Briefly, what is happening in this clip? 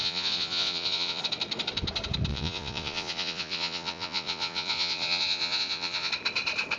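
Small live-steam garden-railway locomotive chuffing steadily, with rapid, even exhaust beats as it hauls its coaches along the track.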